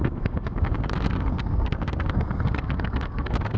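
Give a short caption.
Car in motion at road speed: a steady low rumble of road and engine noise with air rushing against the microphone.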